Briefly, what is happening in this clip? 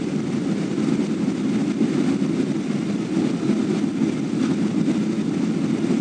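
Airliner cabin noise on final approach and landing: jet engines and rushing air heard from a window seat as a steady, even low noise.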